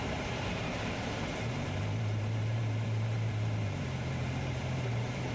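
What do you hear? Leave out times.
Inside a car's cabin at highway speed: a steady engine and tyre drone, with tyres running on a wet, slushy road. The low hum shifts in pitch several times.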